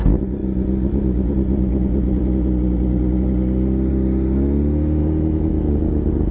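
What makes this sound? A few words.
motorcycle engine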